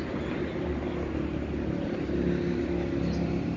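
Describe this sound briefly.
Electric arc welding on a motorcycle's cracked steel frame tube.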